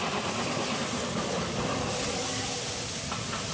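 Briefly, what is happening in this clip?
LNER Peppercorn A1 three-cylinder 4-6-2 steam locomotive approaching and passing close by on a running-in run, with a steady hiss of steam over the noise of the engine.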